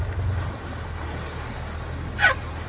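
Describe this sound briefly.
Elephants in shallow water.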